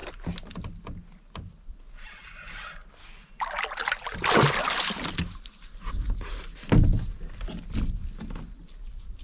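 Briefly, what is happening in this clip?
Spinning reel being cranked while a fish is fought and landed from a canoe.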